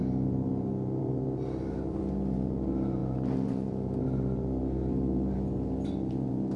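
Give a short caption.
Low, sustained droning horror-film score.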